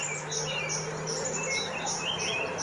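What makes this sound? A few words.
honeybee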